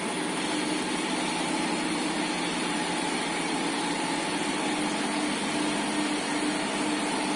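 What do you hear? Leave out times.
Jumbo bag filling machine under way.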